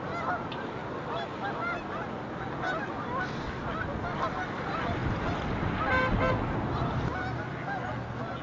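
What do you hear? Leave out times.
A roosting flock of Canada geese honking, many faint calls overlapping in a steady chorus.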